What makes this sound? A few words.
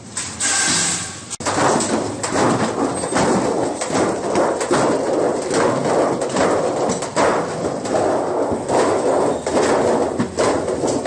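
hammering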